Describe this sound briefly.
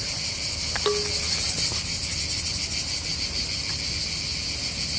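Cicadas chirring in a dense, steady, high-pitched chorus.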